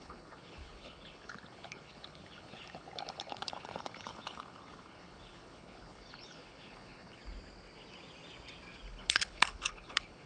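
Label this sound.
beer pour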